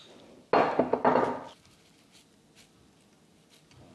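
Small plastic seasoning shaker shaken and tapped over a plate: two sharp knocks about half a second apart, then rattling for about a second, after which it goes quiet.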